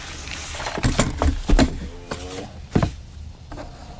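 Knocks and thuds of camp cooking gear being handled, one of them something being dropped. There is a cluster of sharp knocks about one to two seconds in and another single knock about three seconds in.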